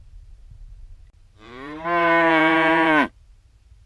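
A cow mooing once: a single loud call about a second and a half long that rises in pitch at the start, holds steady, then cuts off.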